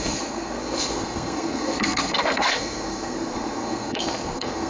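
Handling noise as a piece of sewn denim is held up close to the camera: a short rustle with several clicks about two seconds in, then one sharp click a couple of seconds later, over a faint steady hum.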